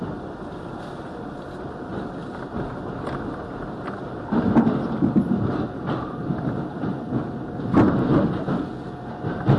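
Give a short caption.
R62A subway car running through a tunnel, heard from inside the rear car.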